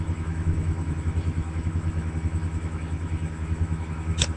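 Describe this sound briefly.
Steady low hum with a fast flutter in loudness, under a faint steady high whine.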